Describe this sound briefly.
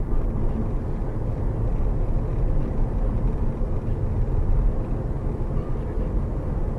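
Car engine and road noise heard from inside the cabin as the car accelerates.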